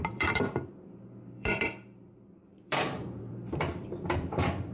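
Metal kitchen tongs clinking and knocking against a glass baking dish as pieces of cooked pork are moved. There are a few sharp clinks, the loudest about half a second in and again near two seconds, then a run of lighter knocks.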